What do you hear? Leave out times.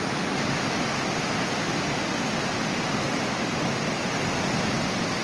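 Loud, steady rushing of whitewater rapids pouring between boulders.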